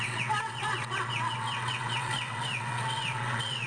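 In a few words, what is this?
chirping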